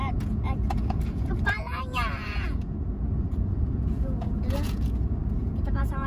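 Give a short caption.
Steady low rumble of car cabin noise from a car on the move, with a child's voice speaking softly now and then.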